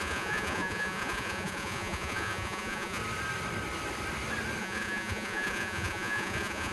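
Tokyu 8500 series electric motor car running along the line, heard from inside the car: a steady rumble of wheels on rail and running gear, with a thin, wavering high whine over it.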